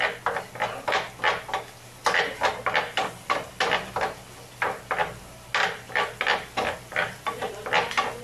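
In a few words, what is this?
wooden spoon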